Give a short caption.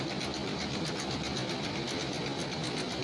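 Fabric-processing machine running steadily: a continuous mechanical noise with a steady low hum and a thin high whine.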